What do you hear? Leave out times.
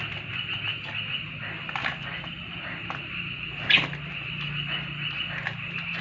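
A small black bird bathing in a plastic basin of water, splashing and fluttering its wings.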